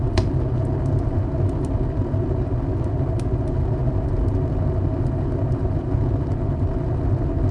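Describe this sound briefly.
Wood fire burning in a tile stove: a steady low rumble with scattered sharp crackles and pops.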